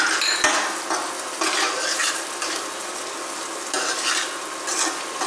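A metal slotted spoon stirring and scraping onions, peas and green chillies around an aluminium kadhai while they sizzle in butter. A few sharp clinks of the spoon on the pan stand out, one about two-thirds of half a second in and another about three and a half seconds in.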